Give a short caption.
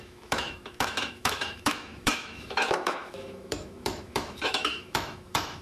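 Light hammer strikes driving small nails through a metal heel plate into a stacked leather boot heel.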